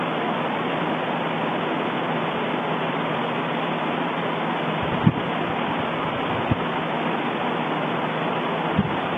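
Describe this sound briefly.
Steady rushing noise of an erupting volcano, with a few dull low thumps now and then.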